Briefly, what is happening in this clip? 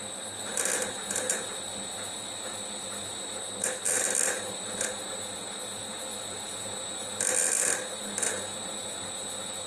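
Smart and Brown 1024 lathe running slowly in gear with a steady hum.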